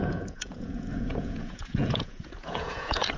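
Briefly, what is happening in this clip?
Water sloshing, bubbling and splashing around an underwater camera in shallow surf, with irregular rushing bursts and a few sharp knocks.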